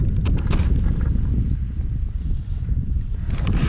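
Wind rumbling on the microphone and skis scraping over the snow as the person holding the camera skis downhill, with scattered small clicks and knocks.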